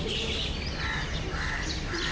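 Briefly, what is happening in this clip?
Birds chirping in repeated runs of short, quick notes, over a murmur of voices and a steady low rumble.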